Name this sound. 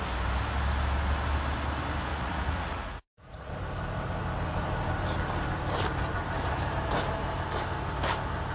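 outdoor ambience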